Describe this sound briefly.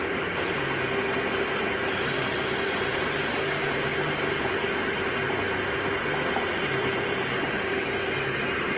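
Metal lathe running at a steady speed with a constant hum.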